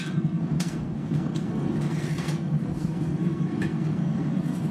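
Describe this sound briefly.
Glass furnace's fire running with a loud, steady low rush. Scattered sharp clicks and taps sound over it.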